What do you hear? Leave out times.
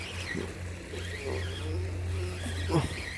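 A spinning reel being cranked as a hooked fish is played on a bent rod, over a steady low drone.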